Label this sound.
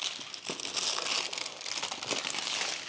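plastic wrap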